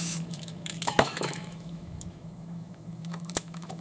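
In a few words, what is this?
spray can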